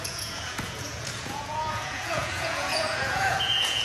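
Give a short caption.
Basketball bouncing on a hardwood gym floor during a game, mixed with the voices of players and onlookers in a large gym.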